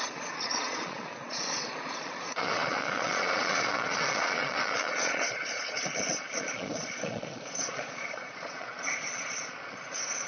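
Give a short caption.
Brass kerosene pressure camping stoves burning with a steady roaring hiss.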